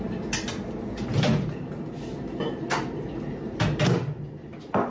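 Household knocks and clunks, about six spread over five seconds, the loudest about one and a half seconds in and about four seconds in: things being handled in a kitchen, such as cupboard doors and items set down.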